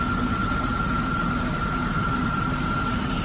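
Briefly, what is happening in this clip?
PD1500 wire saw running steadily as its wire cuts through a block of white Carrara marble: a steady high whine over a low machine hum.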